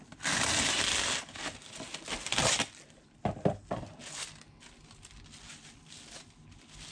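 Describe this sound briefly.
Glad Press'n Seal plastic wrap.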